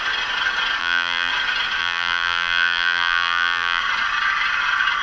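HO-scale model train running: the diesel engine sound of the MRC 1803 sound decoders in Walthers Proto 2000 PA and PB locomotives, played through their small speakers, steady with little bass, mixed with the rolling noise of the cars on the track.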